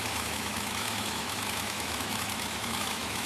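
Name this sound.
tractor engine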